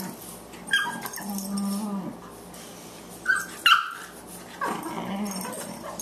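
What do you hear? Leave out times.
Two boxer dogs, a puppy and an adult, play-fighting: low play growls with several short, sharp high yips.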